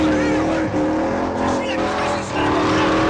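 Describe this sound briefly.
Movie soundtrack of a car being driven hard across dirt: the engine revs with a wavering, gliding pitch over tyre skidding and noise from the dirt.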